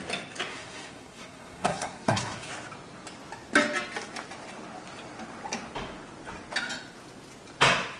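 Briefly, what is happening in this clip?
Vice grips and steel brake springs clinking and clanking against the shoes and backing plate as the return springs are worked off a 1996 Chevy Tahoe's rear drum brake. The clicks are irregular.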